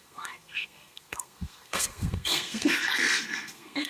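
A girl whispering breathily right up against the phone's microphone, loudest in the second half, with a few sharp clicks in between.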